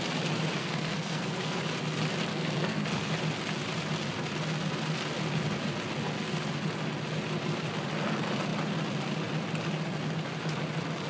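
Heavy rain beating on a car, heard from inside the cabin over the steady drone of the car driving on a wet road.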